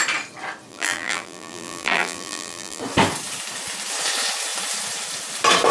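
Knocks and clinks of bowls and utensils. From about three and a half seconds in comes a steady sizzle as shungiku (garland chrysanthemum) chijimi batter hits the hot frying pan, with a clatter of pan and utensil near the end.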